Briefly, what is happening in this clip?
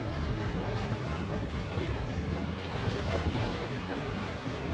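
Wind buffeting the microphone over the steady wash of surf and waves in an ocean inlet.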